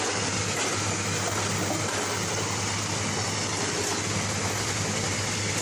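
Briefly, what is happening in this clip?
Engine of a crawler-mounted track-laying machine running steadily as it lays concrete sleepers.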